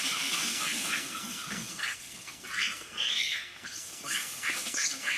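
Macaques screeching in repeated short, harsh calls as they chase and scuffle through dry leaf litter.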